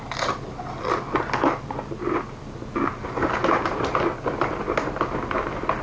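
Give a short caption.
Crunching and chewing of a ghost pepper tortilla chip close to the microphone: a run of irregular crisp crunches.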